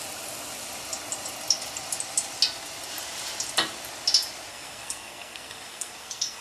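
Battered cod pieces deep-frying in a pot of hot oil: a steady sizzle with scattered sharp pops and crackles.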